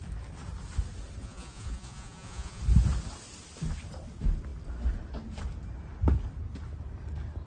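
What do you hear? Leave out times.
Footsteps and the handling of hay while a person fetches alfalfa and carries it out.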